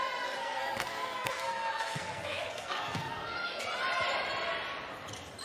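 Volleyball rally on an indoor court: sneakers squeaking on the floor and several sharp hits of the ball, ringing in a large hall.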